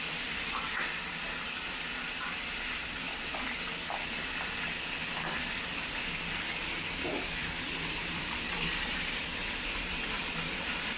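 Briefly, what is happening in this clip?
Crab pieces sizzling in boiling sauce in a stainless steel wok, a steady hiss, with a metal ladle stirring and clinking against the wok.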